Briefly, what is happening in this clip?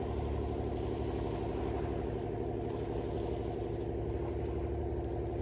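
A boat engine drones steadily.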